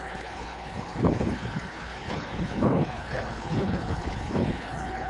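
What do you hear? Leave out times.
Massey Ferguson 375 tractor's four-cylinder diesel engine running steadily under load while pulling a spring-tine cultivator through dry soil. It grows louder as it draws near.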